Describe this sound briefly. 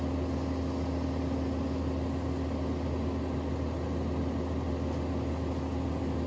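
New Flyer XD60 Xcelsior articulated diesel bus running.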